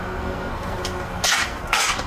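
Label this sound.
bike parts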